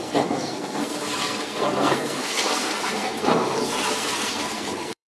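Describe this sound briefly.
Water churning and rushing in a ship lock chamber as it fills, with a few faint knocks.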